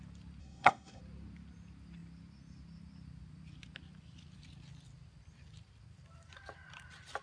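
Two sharp chops of a large knife striking a wooden board, about a second apart, followed later by a few lighter knife taps and clicks.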